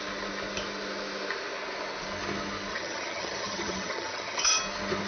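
Electric hand mixer running steadily, its beaters working a crumbly dough in a stainless steel bowl. About four and a half seconds in, a beater strikes the steel bowl with a sharp, ringing clank, the loudest sound here.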